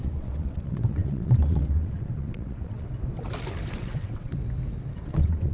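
Wind buffeting the microphone over water lapping at a kayak, with a splash about three and a half seconds in as a hooked bluefish thrashes at the surface.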